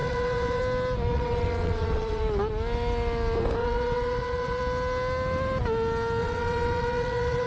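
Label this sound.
motorcycle engine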